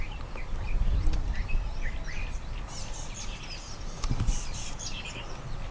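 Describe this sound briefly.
Many small birds chirping and twittering in quick short notes, over a low rumble.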